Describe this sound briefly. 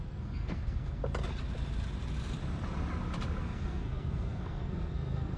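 Steady low rumble of street traffic, motorbikes and cars going by, with a few sharp knocks.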